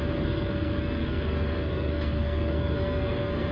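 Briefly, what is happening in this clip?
Ferry engines running steadily, heard from inside the passenger cabin: a deep rumble with a constant hum above it, under a steady rush of choppy water and spray against the hull.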